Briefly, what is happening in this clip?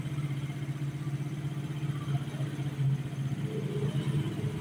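An engine running steadily at idle.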